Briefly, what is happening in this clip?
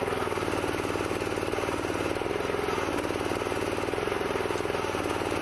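Small single-cylinder petrol engine (an 11 hp Honda or a clone) running steadily on a homemade hydraulic mini excavator, turning the gear pump by V-belt. Its lower note shifts a little as the hydraulic controls are worked during digging.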